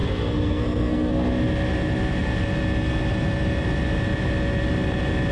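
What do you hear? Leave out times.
Yamaha R1 motorcycle engine heard from on board while riding, holding a steady note under a constant rush of wind and road noise.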